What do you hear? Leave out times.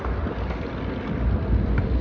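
Douglas DC-6's four radial piston engines running as the propeller airliner rolls along the runway, a steady low rumble. Wind buffets the microphone.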